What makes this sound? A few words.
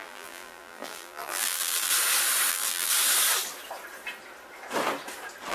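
faucet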